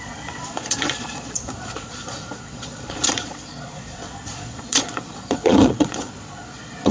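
Irregular sharp clicks and clacks from pliers clamping a wire connector on the washing-machine motor's wiring, handled right at the microphone, with a louder clatter about five and a half seconds in and a quick double click near the end.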